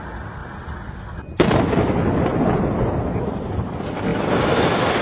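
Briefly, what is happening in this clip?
Controlled demolitions one after another: explosive charges going off and bridges and a tall structure collapsing. The sound comes in three separate stretches, each starting suddenly and running on as a long, heavy rumble.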